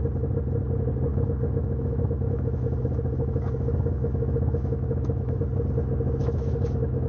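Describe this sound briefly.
Engine of the vehicle towing a sled, running steadily.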